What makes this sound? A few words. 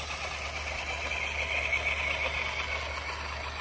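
vehicle noise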